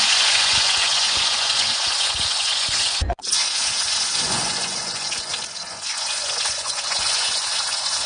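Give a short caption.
Hot oil in an iron wok sizzling loudly as balls of dough deep-fry.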